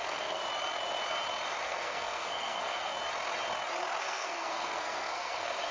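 Electric rotary buffer running steadily, its foam pad rubbing over the plastic sparkle wrap of a drum shell to buff out scratches, with a thin motor whine. About four seconds in the pitch shifts a little as the pad's contact with the shell changes.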